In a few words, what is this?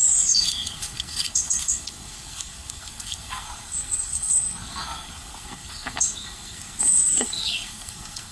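bird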